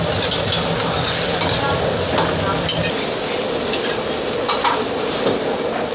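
Lamb fried noodles sizzling in a wok while a metal ladle stirs and scrapes through them, with scattered sharp clinks of metal on metal. A low rumble underneath stops about halfway through.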